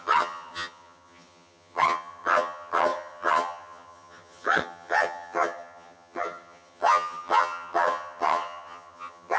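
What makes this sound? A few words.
dog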